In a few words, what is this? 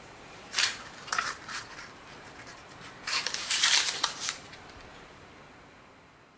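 paper case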